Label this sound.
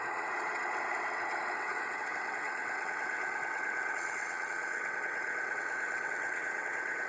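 RC truck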